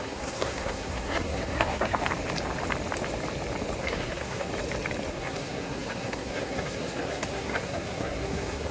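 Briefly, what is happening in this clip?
A pot of liquid boiling at a steady bubble.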